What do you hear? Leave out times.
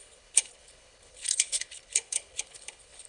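Socket ratchet clicking in short, irregular runs of ticks as a glow plug is run down into the cylinder head.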